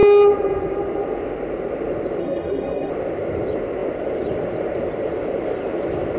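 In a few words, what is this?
train horn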